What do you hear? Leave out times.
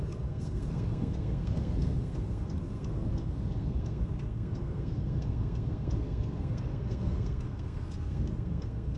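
Steady low rumble of wind and road noise heard from inside a vehicle driving on the highway in gusty high winds, with a faint, even ticking.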